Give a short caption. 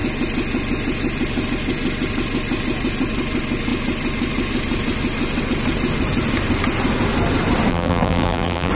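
Chevrolet Spark's small petrol engine idling steadily, with the bonnet open.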